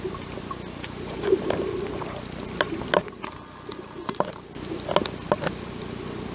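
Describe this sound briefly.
Muffled underwater sound of choppy shallow water washing around the camera: a low steady rumble with scattered sharp clicks and knocks.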